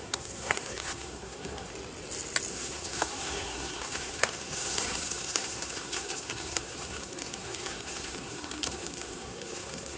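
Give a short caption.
Hash browns frying in a skillet over a wood campfire: a steady sizzle with the fire crackling and a few sharp pops.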